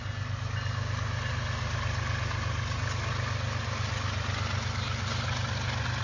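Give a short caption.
Two GE diesel-electric freight locomotives, an ES44DC leading and a Dash 9-44CW trailing, running as they approach and pass, with a steady low engine rumble and growing wheel and rail noise.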